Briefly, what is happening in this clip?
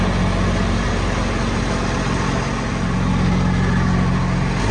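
Diesel engine of the Miller EnPak, a Kubota diesel, running steadily while it drives the hydraulic outriggers. Its note changes abruptly several times as the hydraulic load comes on and off.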